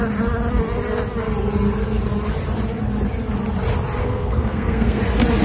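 A mass of honey bees buzzing on the frames of an opened hive: a steady, even hum.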